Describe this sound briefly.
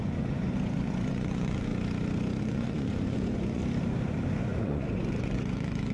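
Margay Ignite K3 kart engine at racing speed, recorded onboard. Its note rises and falls several times as the kart accelerates down the straights and slows into the corners, over an even hiss of air and tyre noise.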